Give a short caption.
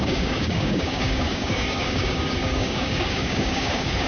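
Sea surf surging and breaking through a rocky gully, mixed with a steady, heavy rumble of wind on the microphone.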